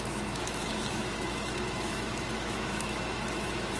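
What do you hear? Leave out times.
Steady kitchen cooking noise: a constant hum and hiss with faint crackles, from pans cooking on a lit gas stove.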